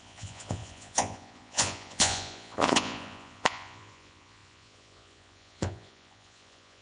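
A quick series of knocks and clunks, about seven over three seconds, with a scraping rattle in the middle, then one more knock near the end: objects being handled and knocked about.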